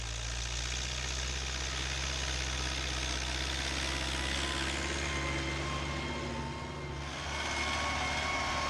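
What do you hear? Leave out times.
Tractor diesel engine running steadily under load while pulling a plough through the soil, with a high whine that wavers in pitch over its low hum.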